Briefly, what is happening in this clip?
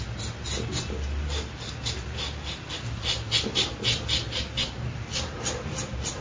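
Merkur Progress adjustable safety razor, set to 2, scraping through lather and stubble.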